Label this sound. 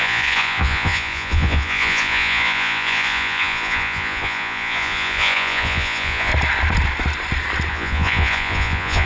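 ice skates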